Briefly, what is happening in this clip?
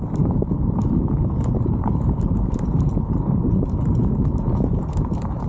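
E-bike tyres crunching and rattling over a loose gravel road in a continuous, rough rumble.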